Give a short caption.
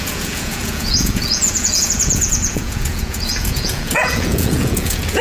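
Road ambience with a steady low engine hum.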